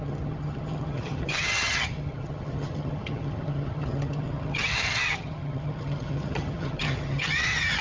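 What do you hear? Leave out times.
Cordless power tool spinning in about eight short bursts, each winding up and back down, as it backs the 10 mm bolts out of the lower oil pan.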